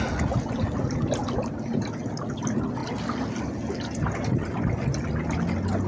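Water lapping and trickling against the hull of a small sailing dinghy under way, with two soft knocks about four to four and a half seconds in.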